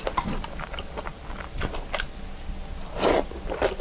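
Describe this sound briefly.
Close-miked chewing of a mouthful of instant black bean noodles (Chapagetti): a run of short wet mouth smacks and clicks.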